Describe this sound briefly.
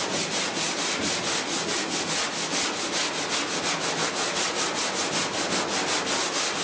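Sandpaper on a hand sanding block rubbed back and forth over cured body filler on a 1966 Ford F100's steel cab panel, in fast, even strokes, feathering the edges of the filler.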